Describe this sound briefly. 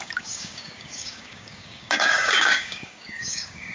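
Outdoor cooking sounds: metal cookware clinking and being set on a cast-iron wood-burning stove.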